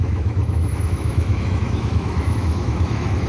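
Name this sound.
motorcycle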